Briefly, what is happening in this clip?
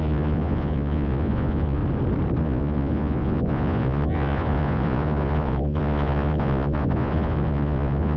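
Twin big-block V8 engines of a 1997 29-foot Fountain step-hull powerboat running steadily at cruising speed, under a loud, dense rush of wind and water.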